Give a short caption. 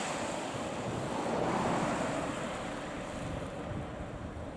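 AN8800-series light diesel railcar (Niigata Tekko NDC type) pulling away.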